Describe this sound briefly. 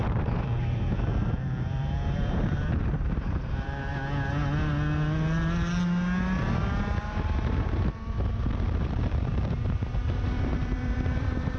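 IAME X30 125cc two-stroke kart engine at racing speed, heard from the driver's helmet; its pitch climbs on each straight and drops as the kart slows for the corners, over and over, ending with a long climb.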